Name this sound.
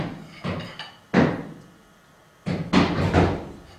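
knocking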